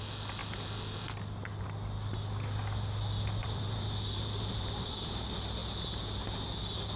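Insects chirring outdoors: a steady high trill that dips briefly in pitch and comes back up about once a second, over a faint steady low hum, with a few faint clicks.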